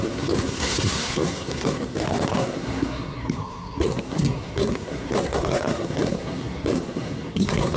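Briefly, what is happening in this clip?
Aerial fireworks going off in rapid succession.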